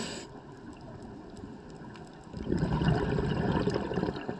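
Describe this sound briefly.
Scuba diver breathing through a regulator, recorded underwater: short hissing inhales alternating with longer bubbling exhales, about four breaths in all.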